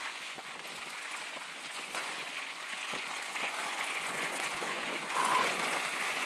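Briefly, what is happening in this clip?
Mountain bike riding fast over a dry dirt-and-gravel desert singletrack: a steady crackling rush of tyres on loose grit and the bike rattling over the rough trail, with a few louder knocks.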